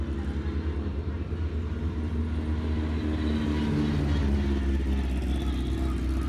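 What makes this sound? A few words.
vehicle engine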